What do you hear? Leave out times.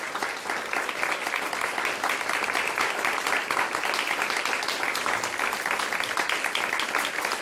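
Audience applauding.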